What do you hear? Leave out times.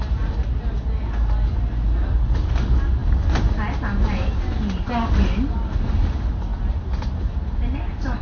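Heard from on board a double-decker bus: a steady low rumble of the bus's diesel engine and road noise as it pulls away and drives along.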